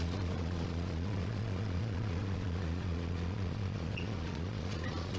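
Red riding lawn tractor's engine running steadily as it drives away: a low steady hum with a fast pulsing beat, easing slightly near the end.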